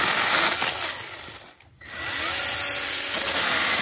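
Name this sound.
chainsaw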